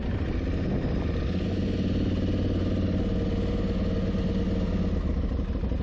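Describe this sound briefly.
Aprilia Tuareg 660's parallel-twin engine running steadily under way, geared with a 16-tooth front and 41-tooth rear sprocket.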